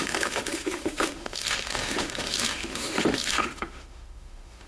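Rapid crunching and crackling clicks as a toy dog puppet fusses with a dog bone at a sink. The sound stops suddenly about four seconds in.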